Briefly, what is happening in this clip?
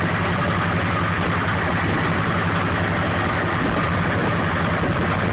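A small boat's inboard engine running steadily at an even speed, heard close up.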